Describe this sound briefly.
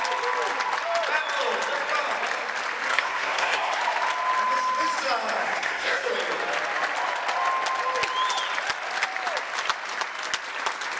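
Concert audience applauding, with voices calling out over the clapping, just after a jazz number ends.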